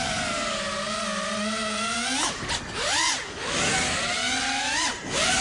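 5-inch four-cell FPV quadcopter's brushless motors and propellers whining in flight. The pitch holds, then rises and falls sharply a couple of times as the throttle is punched and chopped.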